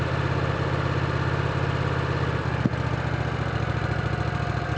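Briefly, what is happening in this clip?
Wood-Mizer LX150 portable sawmill's engine running steadily.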